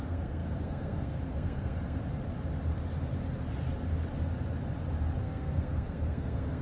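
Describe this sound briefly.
Steady low engine and road rumble of a pickup truck heard from inside the cab while driving.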